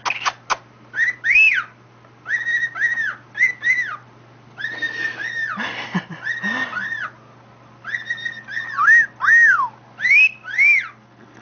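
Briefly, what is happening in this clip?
Male cockatiel whistling non-stop in courtship of a female.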